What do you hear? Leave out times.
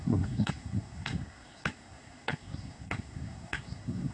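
Wooden stakes hammered into the ground by hand.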